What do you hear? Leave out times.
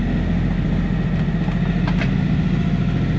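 Yacht's inboard engine ticking over, a steady low drone.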